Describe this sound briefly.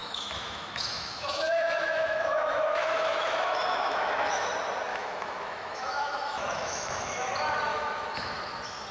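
Basketball game play on a hardwood court in a large indoor gym: sneakers squeaking sharply and repeatedly on the floor as players cut and drive, with the ball bouncing.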